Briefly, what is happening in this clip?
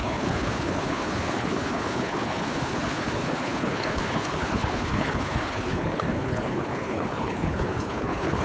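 Canal water rushing steadily through a small dam.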